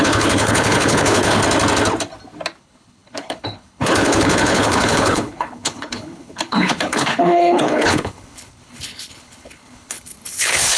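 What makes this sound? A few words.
sewing machine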